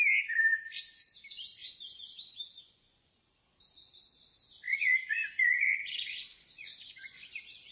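Birds chirping and trilling in quick high calls, cutting off to dead silence for under a second about two and a half seconds in before starting again.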